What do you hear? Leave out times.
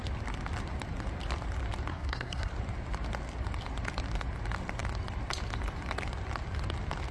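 Spring rain falling on a shallow pond: a steady patter of raindrops on the water, with many small separate drop hits, over a steady low rumble.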